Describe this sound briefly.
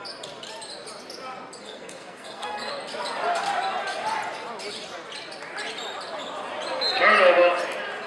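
Basketball game in a crowded gym: a ball dribbling and bouncing on the hardwood floor under the chatter and calls of the crowd.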